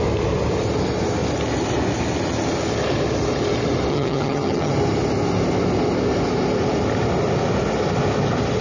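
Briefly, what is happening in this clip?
Pantsar tracked forestry mulcher running steadily under load, its diesel engine and spinning front mulching drum shredding dry reeds and brush. It makes a constant heavy drone with a steady tone, which stays even throughout.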